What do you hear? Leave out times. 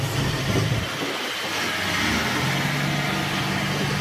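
Ford 6600 tractor's three-cylinder diesel engine running under load as it pushes soil with its front blade, the engine note rising and falling as the throttle and load change.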